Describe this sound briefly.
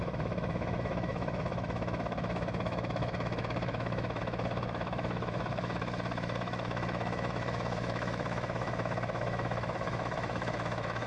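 Mil Mi-8 military transport helicopter flying low and closing in: the steady beat of the main rotor over the running twin turboshaft engines, with a thin, steady high turbine whine.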